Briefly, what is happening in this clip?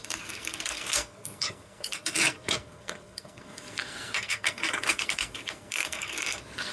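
Small steel screws clinking as they are picked up and set into the aluminium clutch cover of a Simson M500 moped engine, with light clicks and scraping of hand tools.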